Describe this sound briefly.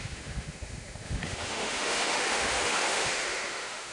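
Small surf breaking and washing up on a sandy beach, with wind buffeting the microphone.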